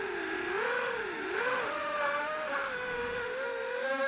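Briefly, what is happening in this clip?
FPV quadcopter's brushless motors and propellers whining in flight, heard from its onboard camera.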